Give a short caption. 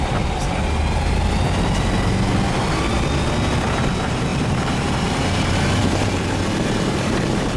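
Single-engine ultralight aircraft's engine and propeller heard from inside the cockpit at takeoff power.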